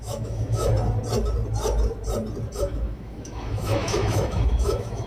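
Tailor's scissors cutting through fabric: a faint, steady run of short snips, about two or three a second.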